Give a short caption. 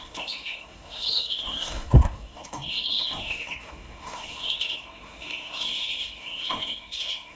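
Young European greenfinches chirping with many short, repeated calls.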